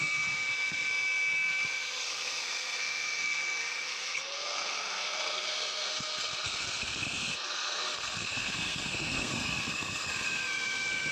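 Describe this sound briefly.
A run of sharp, irregular clicks.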